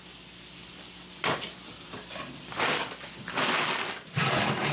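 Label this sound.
frozen fries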